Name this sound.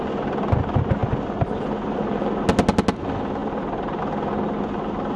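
chain gun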